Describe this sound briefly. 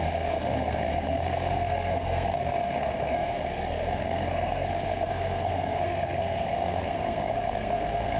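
Steady road and wind noise from a bike-mounted camera during a ride through city traffic, with the low hum of nearby car and truck engines rising and falling.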